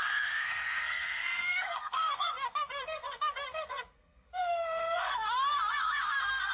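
Interactive plush crying monkey toy's recorded voice crying out through its small speaker as its banana is kept from it. Each stretch opens with a long rising wail and then turns into a fast, wavering warble. This happens twice, with a short break about three and a half seconds in, and ends in a few brief cries near the end.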